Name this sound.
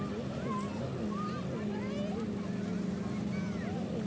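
jet ski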